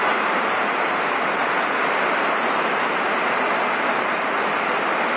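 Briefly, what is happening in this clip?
Heavy rain falling steadily and drumming on a roof, an even hiss of water with no let-up.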